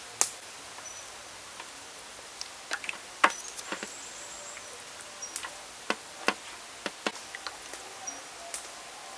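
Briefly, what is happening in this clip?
Scattered soft taps and clicks of hands and chicken legs knocking against a metal bowl while the legs are pressed and turned in flour, a few sharper ones standing out. Short high bird trills and chirps recur in the background.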